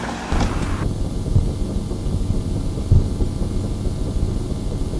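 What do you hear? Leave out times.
Outdoor location sound: wind buffeting the microphone over a steady low mechanical rumble with occasional soft knocks.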